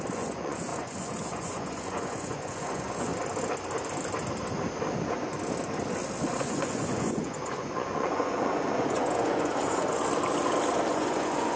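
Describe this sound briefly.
A fishing boat under way: the engine runs and water rushes along the hull, in one steady mixed noise. A high hiss comes and goes in several stretches over it.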